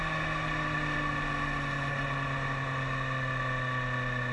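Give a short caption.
BMW K1300S inline-four engine heard on board while riding.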